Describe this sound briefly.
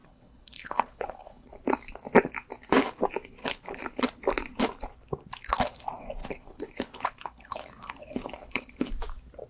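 Close-miked eating sounds: spoonfuls of ice cream cake being bitten and chewed, with many sharp, wet mouth clicks and smacks.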